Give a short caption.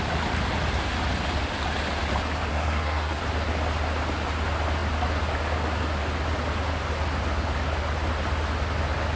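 Shallow brook running over a stony bed, a steady rush of water, with a steady low rumble underneath.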